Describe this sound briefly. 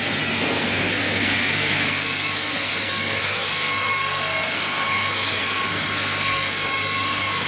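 StrojCAD D9 double-bladed circular sawmill running and sawing a spruce log, over a steady low machine hum.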